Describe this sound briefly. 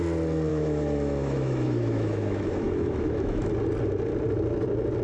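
Yamaha Blaster ATV's two-stroke single-cylinder engine under way, its pitch rising and falling again and again with the throttle.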